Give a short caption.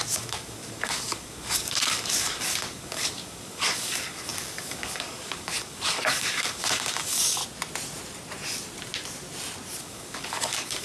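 Paper pages of a journal, thick with pasted-in tickets, labels and banknotes, being turned by hand.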